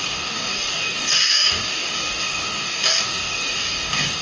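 Electric linear actuator that tensions a belt grinder's tracking arm, whirring in short bursts as it is jogged by remote to adjust belt tension: one burst of about half a second just over a second in and a brief blip around three seconds in, with a few faint clicks between.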